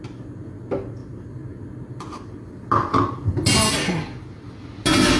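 Clatter of steel cookware: a few sharp clanks and knocks, the loudest about four and a half seconds in, as a large metal lid is set onto a wide frying pan.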